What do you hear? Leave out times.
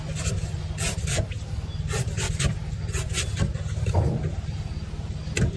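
Knife shaving the fibrous husk off a young green coconut: a quick run of short scraping cuts.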